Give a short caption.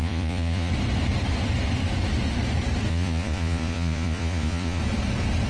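Steady low road rumble inside the cabin of a moving car.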